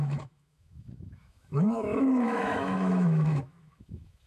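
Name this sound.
big cat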